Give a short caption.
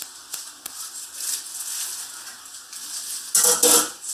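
Kitchen food-prep sounds: scattered clicks and clatter of dishes and utensils.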